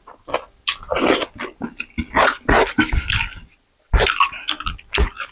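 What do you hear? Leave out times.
Close-miked eating: a person chewing food with wet mouth sounds, lip smacks and sharp crisp clicks in irregular bursts.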